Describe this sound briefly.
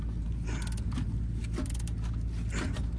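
Wrench clinking against a stiff battery terminal nut and bolt in irregular metallic clicks as it is worked loose, over a steady low hum.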